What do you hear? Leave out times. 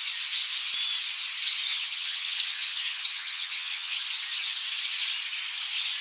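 Many small birds chirping and twittering at once, a dense high-pitched chorus of quick overlapping chirps.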